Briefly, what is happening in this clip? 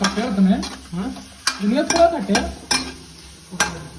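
Steel ladle stirring chopped onions in an aluminium kadai, scraping the metal with squealing strokes that slide up and down in pitch and knocking sharply against the pan several times, over onions sizzling in oil.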